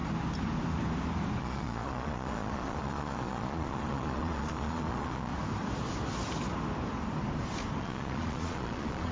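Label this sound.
siren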